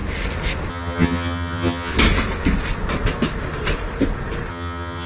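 Scattered light knocks and clicks over a low steady rumble, the loudest a little over one and a half seconds in: footsteps and handling as someone walks through a travel trailer's interior carrying the camera.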